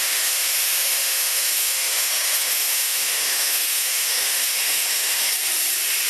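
Electric angle grinder running steadily with its disc ground against steel, a loud even high hiss.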